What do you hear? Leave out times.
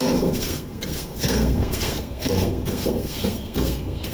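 A silicone spatula stirring and scraping grainy sugar in oil around the bottom of a metal pot, in irregular knocks and scrapes.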